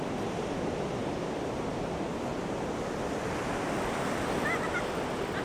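Ocean surf breaking and washing up a beach as a steady rush, with wind buffeting the microphone. A few faint, short, high chirps come near the end.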